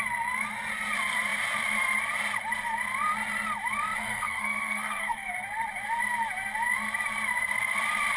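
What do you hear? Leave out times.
Traxxas Summit RC truck's stock Titan 775 brushed electric motor and drivetrain whining, the pitch rising and falling constantly with the throttle, as the truck drives through shallow swamp water, heard from a camera mounted on the truck.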